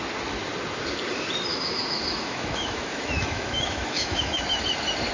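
Steady rush of a small river in flood after heavy rain, its fast muddy current running high. Birds chirp above it, with a quick run of about five chirps near the end.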